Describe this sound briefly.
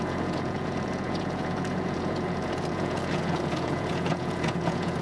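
Kubota compact tractor's diesel engine running steadily under load, driving a rear rotary tiller through soil, heard close up from the tractor. The pitch shifts slightly a few times along the way.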